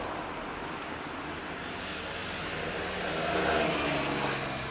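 A road vehicle passing by, growing louder to a peak a little past the middle and then fading, over a steady outdoor background hiss.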